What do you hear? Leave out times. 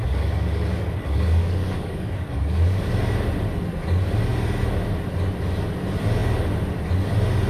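Scania P-series diesel truck engine heard from inside the cab.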